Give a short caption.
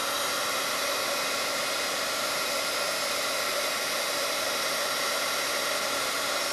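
Handheld embossing heat gun blowing steadily, melting clear embossing powder on a paper starfish to give it a glossy, wet look.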